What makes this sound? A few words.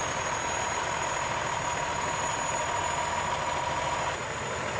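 truck engine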